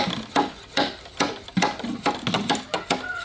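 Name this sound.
knocking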